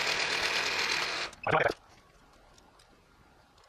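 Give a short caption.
Milling machine end mill taking a pass across a metal bar.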